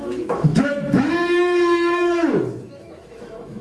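A man's voice calling out one long, drawn-out held note, in the style of an announcer introducing a darts player as he walks on. Brief bits of speech come just before it.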